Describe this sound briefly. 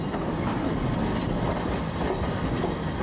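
Fukui Railway 610-series tram running on street track, its wheels rumbling and clattering over the rail joints and points.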